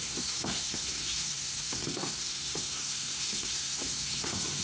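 A silicone spatula stirring a thick mayonnaise sauce in a ceramic bowl: soft wet squelching and light scraping strokes over a steady background hiss.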